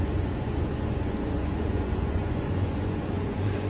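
A steady low hum and rumble of room background noise, unchanging throughout, with no speech.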